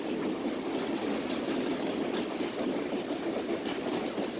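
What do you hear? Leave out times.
Passenger coaches of a long train rolling past, their wheels clicking steadily and rapidly over the rail joints with a continuous rumble.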